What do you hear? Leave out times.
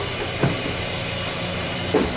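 Mizuma Railway 1000 series electric train pulling away from a station: a low steady hum with a few clicks.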